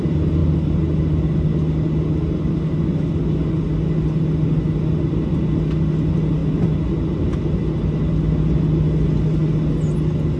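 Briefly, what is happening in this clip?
Boeing 737-700 cabin noise.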